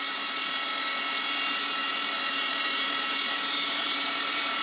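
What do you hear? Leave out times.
Electric meat grinder's motor running steadily with a whine, grinding boneless chicken thighs through its finest plate.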